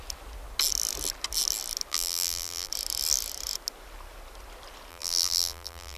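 Fly reel's click-and-pawl drag buzzing in three short spurts, with single clicks between, as line runs off and is reeled back during the fight with a hooked half-pounder steelhead. A steady low rush of river water runs underneath.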